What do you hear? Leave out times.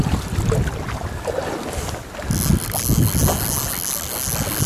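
Wind buffeting the microphone as an uneven low rumble, with scattered knocks.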